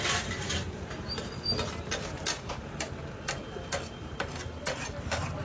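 Steel spatula and masher clacking and scraping against a large flat iron tawa as a thick vegetable mash is stirred and pressed, at an irregular couple of strokes each second. A steady low hum runs underneath.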